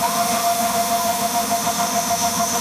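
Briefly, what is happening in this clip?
A 4-inch side milling cutter on a Tormach PCNC 1100 mill slotting a block of aluminium. It makes a steady machining whine with a slight regular pulse as the teeth cut.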